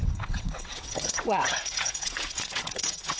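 Irregular crunching and clicking of footsteps on a gravel road, with the metal clips of dog leashes and a collar tag jingling lightly in the second half as a small dog tugs at the leashes.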